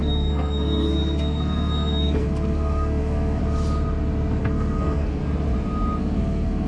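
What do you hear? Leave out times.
JCB Pothole Pro wheeled excavator's diesel engine running steadily under hydraulic load, heard from inside the cab while the digging arm works.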